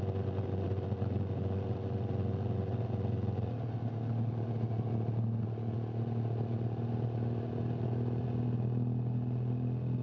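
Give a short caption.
Motorcycle engine running steadily at a constant pitch, heard close up on the camera motorcycle's microphone.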